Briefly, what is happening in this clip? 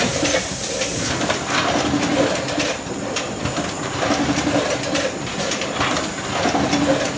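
Automatic cherry-tomato packing line running.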